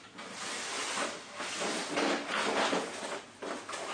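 A cardboard box being handled and slid on a wooden floor by a small child, with irregular scraping and rustling and a sharper knock about one and a half seconds in, toys shifting inside the box.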